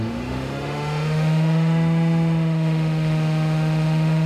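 Honda S2000's four-cylinder engine running through a titanium catback exhaust, held at about 3000 RPM, then revved up smoothly over about a second and a half to about 5000 RPM, where it holds steady and louder.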